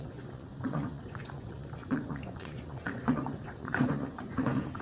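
Pot of thick coconut-milk broth simmering, bubbling with irregular soft blurps, while a ladle is moved through it.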